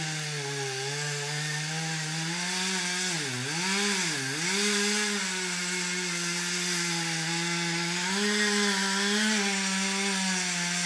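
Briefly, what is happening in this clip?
Two-stroke chainsaw running at high revs, cutting into a tree trunk, its pitch dropping and recovering again and again as it works.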